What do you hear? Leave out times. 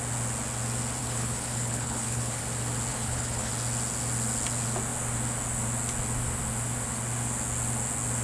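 A steady low mechanical hum with a faint high hiss over it.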